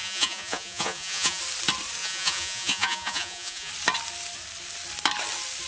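Dried chili shreds and ginger shreds sizzling in hot goose fat in a large iron wok, while a metal spatula scrapes and taps the wok in quick, irregular strokes as they are stir-fried.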